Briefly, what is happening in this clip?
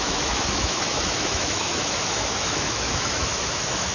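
Fast-flowing mountain stream water rushing and cascading: a steady, even rush of water with no breaks.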